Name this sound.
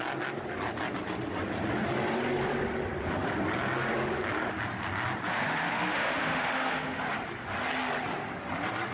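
monster truck engine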